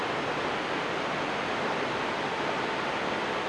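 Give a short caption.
Steady, even hiss of background noise on the studio sound.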